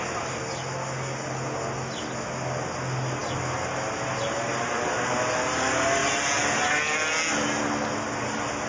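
Road traffic: a passing vehicle's engine rises steadily in pitch as it accelerates, growing louder toward the end before dropping away suddenly, over a steady hum of street noise.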